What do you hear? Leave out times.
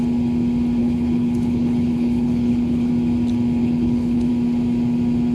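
A loud, steady low hum of constant pitch.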